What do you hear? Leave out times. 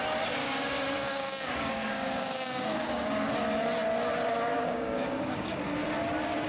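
Super 1600 rallycross cars racing, several engines revving up and dropping back through gear changes and corners, their pitches overlapping and rising and falling all through.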